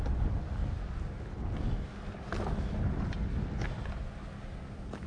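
Wind buffeting the microphone, a steady low rumble, with a few light sharp clicks around the middle.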